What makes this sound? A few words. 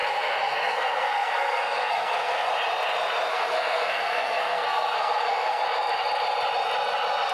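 model train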